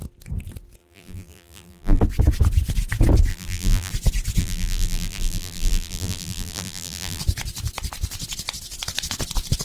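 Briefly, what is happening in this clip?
ASMR hand sounds close to a condenser microphone: a fast, dense run of fingertip taps and scratches.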